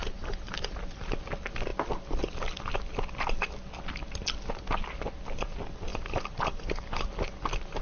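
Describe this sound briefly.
Close-miked chewing of a mouthful of smoked pork belly: a steady, irregular run of small wet clicks and crunches.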